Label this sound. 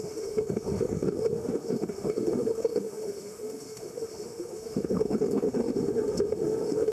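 scuba bubbles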